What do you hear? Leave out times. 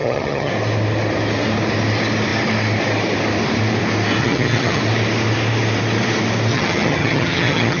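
An EVB class 223 (Siemens ER20) diesel-electric locomotive passes close by.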